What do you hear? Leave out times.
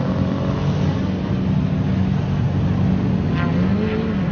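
Lamborghini V12 engines running at low speed in slow traffic.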